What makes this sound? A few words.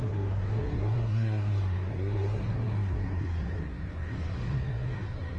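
motorcycle engine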